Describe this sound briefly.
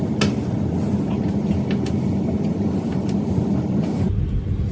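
Scattered faint clicks and light taps of fingers and a small tool working the hardware on a stainless steel toggle-switch wall plate.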